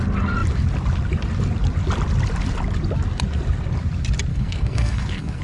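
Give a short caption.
Boat motor droning low and steady.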